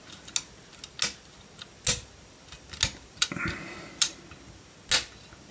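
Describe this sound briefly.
Lock pick and tension wrench working in the keyway of an old Eagle mailbox pin-tumbler lock: sharp, irregular metal clicks and light scraping as the pins are lifted and set.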